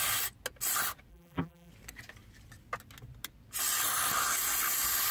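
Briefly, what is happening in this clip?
WD-40 contact cleaner aerosol sprayed through its straw into the indicator stalk switch in short hissing bursts.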